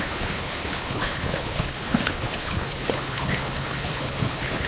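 Hoofbeats of a bay mare trotting on sand arena footing: a faint, uneven run of soft thuds.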